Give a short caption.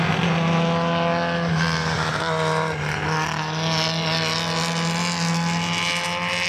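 Classic Mini race cars' four-cylinder engines running hard around the circuit, the engine notes rising and falling several times as cars go by and change gear.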